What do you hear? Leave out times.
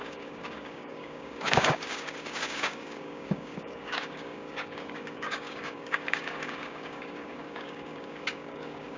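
Hand-assembling a dining chair: legs set onto the seat's mounting plate and screws turned in, giving scattered sharp clicks and taps with plastic wrap crinkling, over a steady hum.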